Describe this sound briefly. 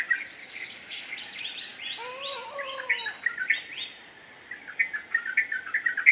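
Peach-faced lovebirds chattering.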